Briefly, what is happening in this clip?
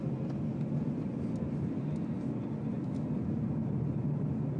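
Steady road noise and engine hum of a car driving, heard from inside the cabin, with a few light clicks.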